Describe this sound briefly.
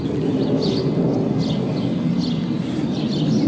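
Small birds chirping in short, scattered calls over a steady low background of outdoor noise.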